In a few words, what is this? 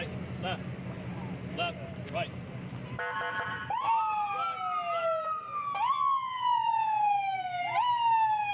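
siren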